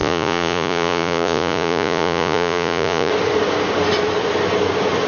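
Blacksmith's forge running with a steady rushing noise and a low hum while the workpiece heats in it; a short ringing metal clink right at the start.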